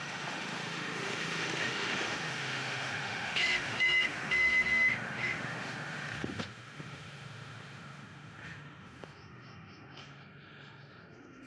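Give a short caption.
A vehicle passing, its noise swelling and fading.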